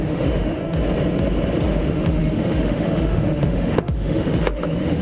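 Steady rushing airflow noise in the cockpit of a Scheibe SF-34 sailplane on aerotow, with a couple of sharp clicks about four seconds in.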